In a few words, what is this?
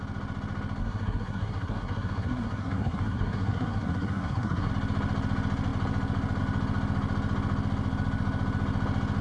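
drone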